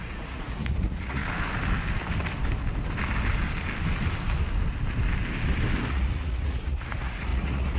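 Wind buffeting the microphone of a mountain bike's action camera while riding downhill, a loud rumble throughout, with the hiss of tyres rolling over a dusty dirt trail that swells in stretches of a second or two.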